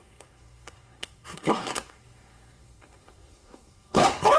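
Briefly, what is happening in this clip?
A dog barking several times in short outbursts.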